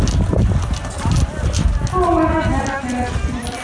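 Hooves of a Holsteiner showjumping horse striking a sand arena in dull, irregular thuds while it is ridden at a trot or canter. People's voices join from about halfway through.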